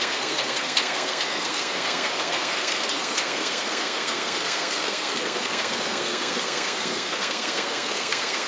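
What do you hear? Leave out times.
Hailstorm: small hailstones pelting down steadily, a dense, even patter of countless tiny impacts.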